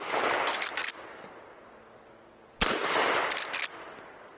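Henry Lever Action Axe .410 firing three times, about two seconds apart, with target loads of #8 shot. Each shot is followed a moment later by a quick cluster of metallic clacks as the lever is worked to chamber the next shell.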